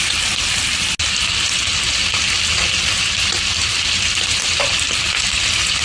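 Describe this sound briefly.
Bacon and butter sizzling in a frying pan, with a pat of butter pushed about with a fork.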